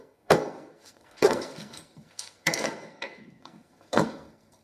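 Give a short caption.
Small wooden tokens dropped into an open suitcase, clattering against the lining and a cardboard box.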